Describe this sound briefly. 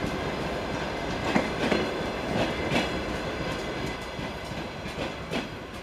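Diesel engine of a 2M62U locomotive section (a 14D40 two-stroke V12) running as the locomotive pulls a departing train past.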